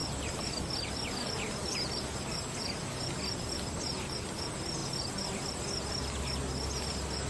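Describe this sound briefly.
Outdoor ambience: a steady, fast-repeating high chirring over a low hum.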